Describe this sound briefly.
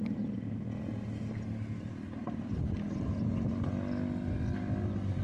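Motorcycle engines running as bikes ride by one after another, the revs rising and falling.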